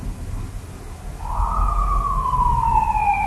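A siren's wail: one long tone that glides slowly down in pitch, starting about one and a half seconds in, over a low rumble.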